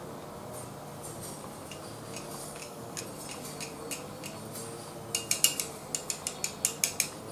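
Chopsticks clicking against ceramic bowls while eating: a few light taps, then a quick run of about a dozen sharp clicks a little past the middle.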